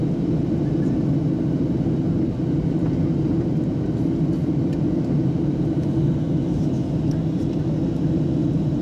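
Steady low rumble inside a jet airliner's cabin in flight, the engine and airflow noise heard at a window seat beside the engine.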